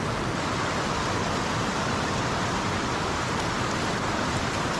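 Small rocky stream rushing steadily over stones and riffles.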